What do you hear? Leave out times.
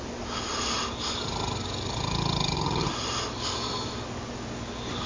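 Snoring of a sleeper.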